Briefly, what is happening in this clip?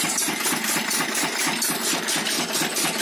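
A single-cylinder stationary engine running steadily with a rapid, even beat, driving a rice huller by belt.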